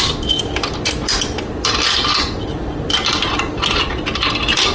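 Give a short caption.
Loose steel bolts clinking together in a handful and tapping against the crankshaft bearing caps of an upturned BMW M54 engine block as they are set into their holes: irregular sharp metallic clicks and jingles.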